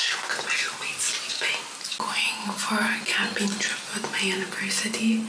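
A woman whispering, then speaking softly in a low, flat voice about halfway through.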